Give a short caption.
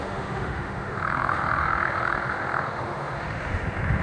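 A steady engine drone, with wind buffeting the microphone now and then.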